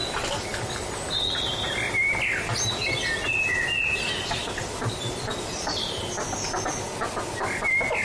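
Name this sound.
chicken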